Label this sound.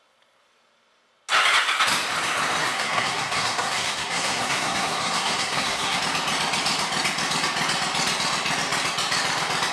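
motorcycle engine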